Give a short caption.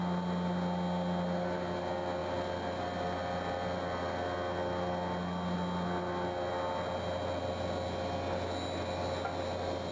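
Haas CNC vertical mill cutting metal blocks with a large milling cutter under flood coolant: a steady, multi-toned spindle whine over a strong machine hum.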